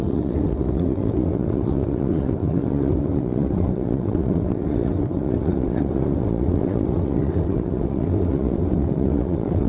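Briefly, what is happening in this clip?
BAe 146 cabin noise from a seat beside the engines.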